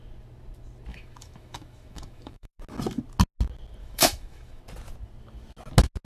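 Handling noise from a cardboard and wooden trading-card box being opened: scattered clicks, taps and knocks, the loudest a sharp knock about four seconds in. The sound cuts out briefly twice.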